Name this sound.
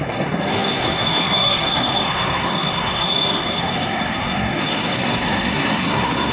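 train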